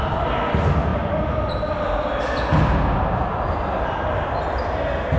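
Volleyball being struck during a rally, about three dull thuds a couple of seconds apart that echo in a large gym, with players' voices in the background.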